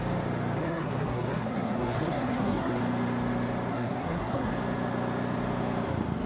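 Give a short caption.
Briggs & Stratton Vanguard engine of a small double-drum ride-on vibratory roller running steadily as the machine drives, with the drum vibration switched off.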